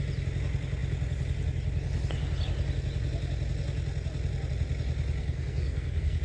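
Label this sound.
rumble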